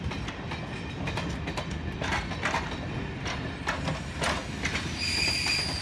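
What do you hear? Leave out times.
Passing Class 37 diesel locomotive with test coaches.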